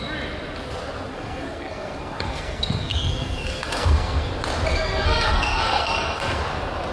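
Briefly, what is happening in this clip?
Badminton rally on a gym's hardwood floor: sneakers squeaking and sharp racket hits on the shuttlecock.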